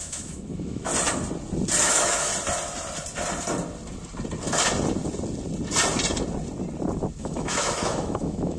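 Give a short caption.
Caterpillar 140GC motor grader at work on a road.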